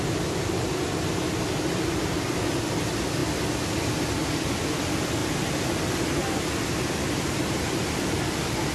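Wide, low river waterfall, whitewater spilling over a broad rock ledge, making a steady, unbroken rush of falling water.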